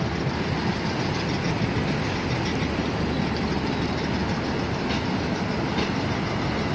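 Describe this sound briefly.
Hitachi diesel-electric locomotive and its train running slowly along the track, a steady low engine and rolling noise with a few faint clicks of wheels over rail joints.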